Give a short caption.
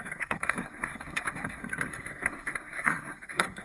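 Underwater noise picked up by a camera inside a crab pot.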